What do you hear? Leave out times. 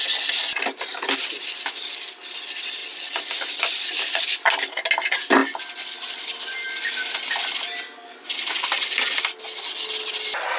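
Hand-sanding a urethane-coated Douglas fir surface with a round sanding pad, which is light sanding between coats of finish.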